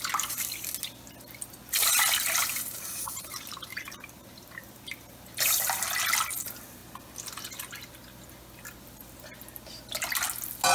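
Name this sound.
water pouring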